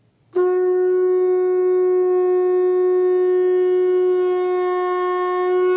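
One long, loud note from a blown horn. It starts sharply about half a second in and is held at a single steady pitch to the end.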